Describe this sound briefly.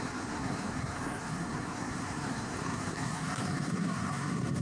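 Farm tractor's diesel engine idling steadily while standing still.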